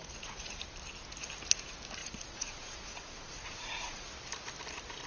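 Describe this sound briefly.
17-day-old Siamese kittens nursing from their mother: soft, irregular wet sucking and smacking clicks.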